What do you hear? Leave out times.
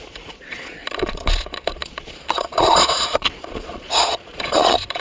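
Handling noise from a helmet-mounted camera: fabric and plastic riding gear scraping and rubbing against it in irregular bursts, with a few sharp knocks, as the helmet is moved about and set down.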